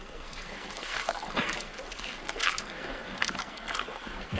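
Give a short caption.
A small hand tool scraping and digging gravel under shallow creek water, with repeated splashes and stones clicking as wet gravel is scooped out.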